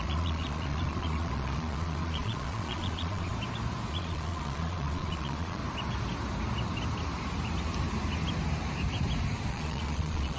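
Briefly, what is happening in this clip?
Ducklings peeping: many short, high peeps scattered throughout, over a steady low rumble.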